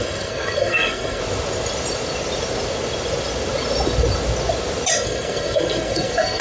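Low background with two sharp clinks, one a little before five seconds in and a louder one near the end.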